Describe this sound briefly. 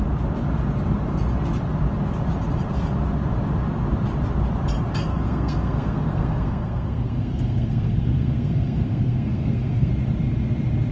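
Steady in-flight cabin noise of a Boeing 777-300ER: a continuous low drone of airflow and the GE90-115B engines, with a few faint clicks.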